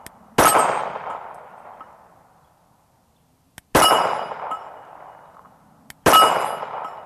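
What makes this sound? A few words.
pistol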